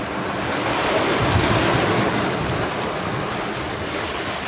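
Waves lapping on choppy lake water, with wind blowing over the microphone. The sound swells over the first couple of seconds and begins to fade out near the end.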